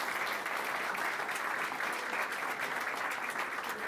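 Audience applauding: dense, steady clapping from a roomful of people, which starts suddenly and keeps going.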